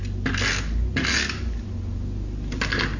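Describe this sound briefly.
Paper pieces being handled and pressed down on a table: scattered light clicks and taps.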